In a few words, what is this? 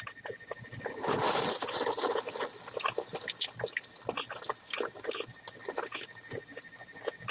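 straw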